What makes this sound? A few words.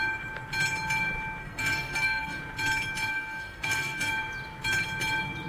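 crossing bell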